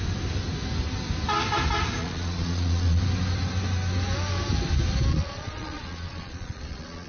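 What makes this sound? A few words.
drone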